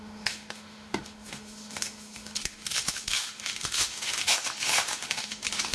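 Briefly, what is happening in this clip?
The crimped wrapper of a trading-card pack being torn open and crinkled by hand.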